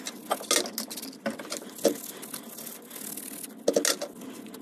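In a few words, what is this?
metal parts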